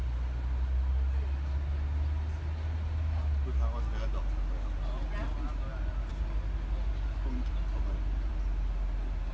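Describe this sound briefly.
Low engine and road rumble of a London double-decker bus, heard from inside on the upper deck.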